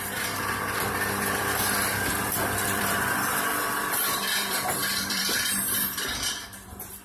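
Diesel engine of a self-propelled railroad track-maintenance machine running as it rolls past on the rails, with repeated metallic clanking and rattling from the machine on the track. It grows louder as it passes and fades as it moves away near the end.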